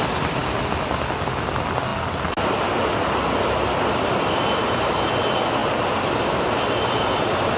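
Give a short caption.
Heavy rain falling with floodwater running across a road.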